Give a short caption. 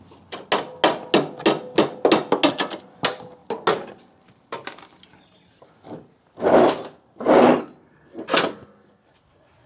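A quick run of sharp metallic clicks and knocks.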